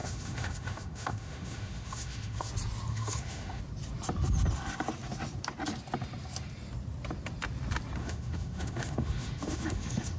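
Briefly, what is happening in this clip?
Handling sounds of gloved hands fitting rubber O-rings onto plastic oil-filter parts.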